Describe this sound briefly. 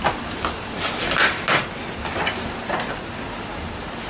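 Scattered light clicks and taps of makeup products and cases being handled on a table, irregular.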